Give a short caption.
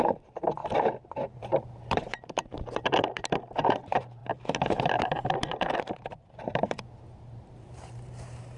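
Footsteps crunching through dry leaf litter in irregular bursts, with scraping and crackling as a thick Lexan panel is carried and handled.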